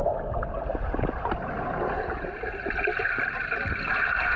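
Water gurgling and sloshing around a GoPro in the water while snorkelling, with a low rumble and scattered small clicks; a hissing band grows louder about three seconds in.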